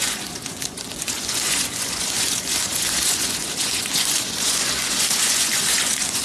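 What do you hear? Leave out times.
Thin disposable plastic gloves crinkling and rustling as hands handle the fillings and roll up a gimbap on a wooden board, with small taps and clicks.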